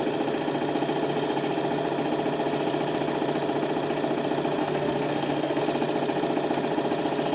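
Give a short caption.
Super 8 film projector running: a steady mechanical whirring rattle from its film drive, unchanged across the whole stretch.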